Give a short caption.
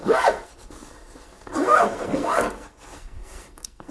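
Zipper of a Peak Design Everyday Backpack's camera compartment being pulled shut in three quick zips.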